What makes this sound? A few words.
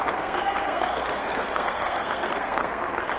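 audience applause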